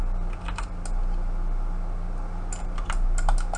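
Irregular clicks of a computer mouse and keyboard while working at a desktop computer, a quick run of them near the end, over a steady low hum.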